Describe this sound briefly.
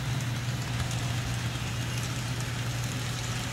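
N scale model passenger train running on track: a steady hum from the Kato locomotive mechanisms under a continuous rolling noise of small wheels on rail.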